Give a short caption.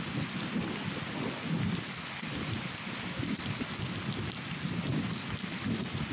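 Wind rumbling and buffeting on the microphone of a camera moving along with road cyclists, swelling and dipping, with scattered light crackles over it.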